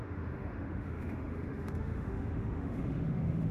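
Tractor engine running steadily, a low rumble that grows slightly louder toward the end.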